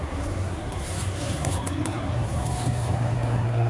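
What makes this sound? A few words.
vehicle engine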